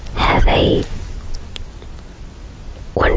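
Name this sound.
whispering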